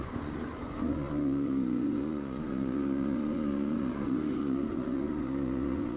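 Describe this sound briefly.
Enduro dirt bike's engine, heard close from the rider's helmet, revving up and easing off again and again with the throttle while riding singletrack.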